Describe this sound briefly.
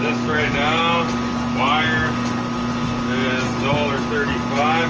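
Steady electric motor hum from a copper cable stripping machine.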